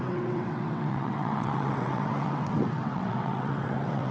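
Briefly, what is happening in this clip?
Ferrari V8 sports cars accelerating hard through the gears as they pull away past the listener.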